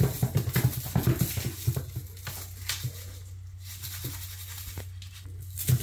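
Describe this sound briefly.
Bengal kitten scampering and pouncing on a granite countertop: irregular flurries of paw taps and claw scrabbles on the stone, mixed with the teaser toy knocking and rustling, over a low steady hum.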